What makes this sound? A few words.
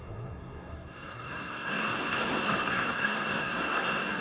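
blender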